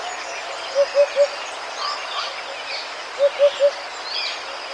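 Forest birds calling: one bird gives short hooting notes in quick sets of three, about one seconds in and again past three seconds, over the high chirps and twitters of other birds.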